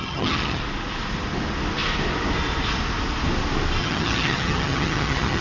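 RATP MF77 metro train approaching through the tunnel and running into the station: a rumble that grows steadily louder, with three bursts of wheel clatter on the rails. A low whine comes in near the end.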